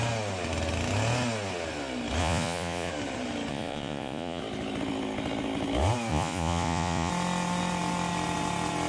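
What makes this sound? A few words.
chainsaw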